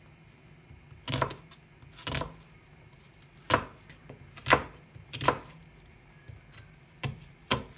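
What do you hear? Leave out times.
Kitchen work clatter.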